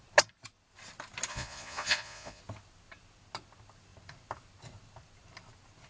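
Small flat-blade screwdriver working a stiff screw out of the wooden reed block of a Hohner Carmen accordion. A sharp click comes just under half a second in, then a short stretch of scraping and rattling, then light scattered ticks of metal on wood.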